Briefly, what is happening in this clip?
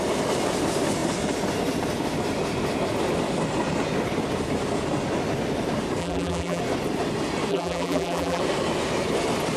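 Freight cars of a long mixed freight train rolling past at speed: tank cars, covered hoppers and container flatcars, with steel wheels running over the rails in a steady rumble.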